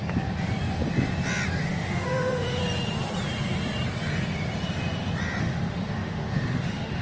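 Crows cawing, a few separate calls spread over several seconds, over a steady low rumble.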